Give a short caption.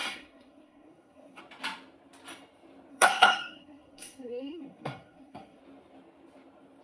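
Stainless steel tumblers and a saucer knocking and clinking against each other and the counter while tea is made. About a dozen irregular sharp metallic clinks, several ringing briefly.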